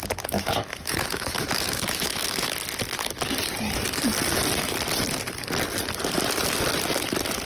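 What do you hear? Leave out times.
White plastic poly mailer bag crinkling and rustling continuously as hands work it and tear it open, with scattered sharper crackles.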